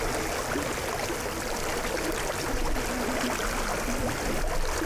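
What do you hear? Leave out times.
Steady rush of river water flowing past the bank.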